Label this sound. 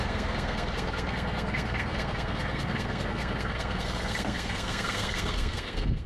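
diesel engine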